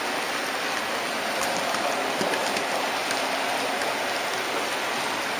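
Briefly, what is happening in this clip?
HO scale model train running along the track, a steady rushing rattle of its wheels and motor heard from on board.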